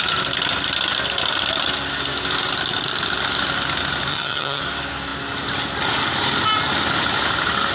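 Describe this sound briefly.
A line of motorcycles riding slowly past one after another, engines running and revving.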